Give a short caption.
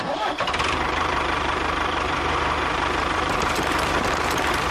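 Steady engine-like running of a miniature toy tractor, with a steady whine on top.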